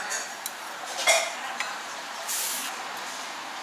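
A metal spoon clinks against a stainless-steel rice bowl and a stone pot as rice is scooped into a pot of gomtang, against steady restaurant room noise. The loudest clink, with a brief ring, comes just over a second in, and a few lighter taps follow.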